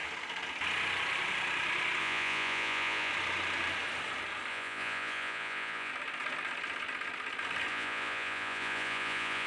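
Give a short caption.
A Massey Ferguson 7250 Power Up tractor's three-cylinder diesel engine running as it hauls a loaded trailer. The engine note steps up and down in loudness a few times.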